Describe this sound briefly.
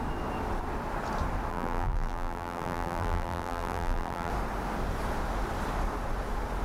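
Two diesel freight locomotives, an NJ Transit unit leading a Morristown & Erie unit, approaching with their engines rumbling steadily. Wind buffets the microphone throughout.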